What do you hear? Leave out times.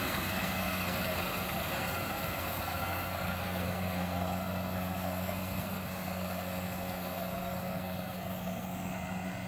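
Rice combine harvester's diesel engine running steadily as it harvests.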